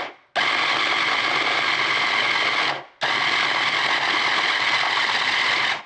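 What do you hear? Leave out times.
Electric mini chopper running in four long pulses with short pauses between, blending crumbly tart-crust mixture into a dough. Before and after the pulses come knocks and clinks as the bowl, lid and motor unit are handled.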